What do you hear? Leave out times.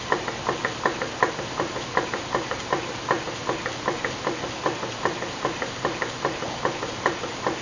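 Model hot air engine running steadily, its moving parts making a quiet, rapid, even ticking clatter with each turn of the flywheel.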